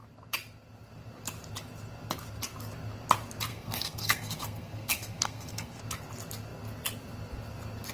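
Close-miked chewing of a mouthful of pork rib: irregular wet mouth clicks and smacks, about two or three a second, over a faint low hum.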